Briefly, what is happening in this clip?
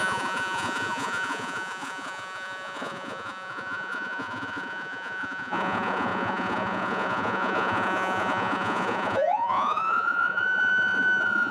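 Fire truck sirens.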